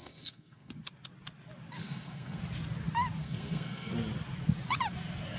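Young macaque screaming: a very loud, shrill, wavering cry that cuts off suddenly about half a second in.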